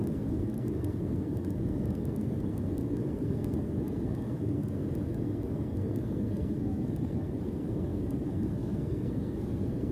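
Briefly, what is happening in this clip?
Steady low cabin noise inside a Boeing 777-300ER climbing out after takeoff: its GE90-115B engines and the air rushing past the fuselage, with a faint steady whine above.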